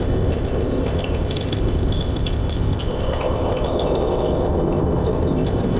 impressive architecture by architects Schultes & Frank, great acoustic inside. in the middle o this space, there's a little fountain with a white egg floating over the water. the deep rumble comes from the heavy iron gates at the entrance.